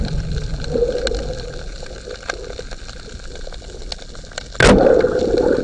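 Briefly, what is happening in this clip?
Muffled underwater water noise on a spearfisher's diving camera, with a few sharp knocks.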